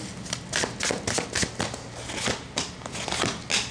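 A deck of tarot cards being shuffled by hand, with a few cards drawn and laid down on a table: faint, irregular soft flicks and taps.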